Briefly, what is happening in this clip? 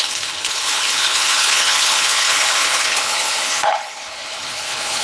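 Noodles and vegetables frying in a pan on a gas hob: a steady sizzle with many small crackles and spits that swells into a smoother, louder hiss.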